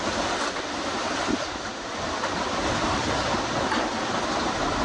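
Steady rushing storm ambience with no distinct events, typical of wind and rain in the trees as a thunderstorm approaches. There is a single faint click about four seconds in.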